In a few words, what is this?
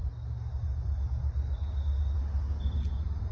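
insect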